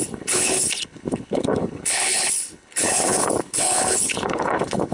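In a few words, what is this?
power drill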